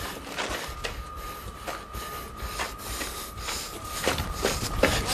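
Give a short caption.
Soft footsteps and rustling of combat gear and rifle as a soldier creeps forward, with a faint steady high tone underneath.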